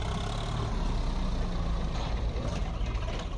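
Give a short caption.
Diesel engines of a JCB 3DX backhoe loader and a Swaraj 744 FE tractor running steadily while the backhoe loads mud.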